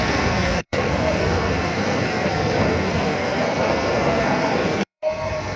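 Steady background hiss of a large hall, cut off twice for a split second by edits, about a second in and near the end.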